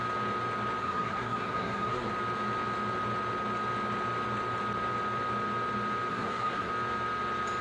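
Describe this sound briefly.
Milling machine with a 7/8-inch roughing end mill cutting an aluminum block: a steady machining whine with one strong high tone.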